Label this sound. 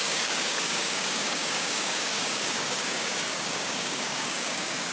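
waterfall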